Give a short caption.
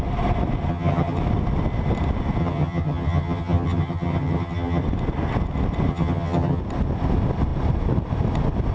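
Motorcycle cruising at steady road speed: engine drone and heavy wind rush on the microphone, with a faint higher whine that comes and goes.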